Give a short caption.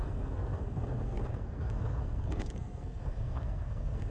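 Wind buffeting the microphone of a camera on a road bike moving at about 40 to 45 km/h: a loud, steady low rumble, with a few sharp clicks.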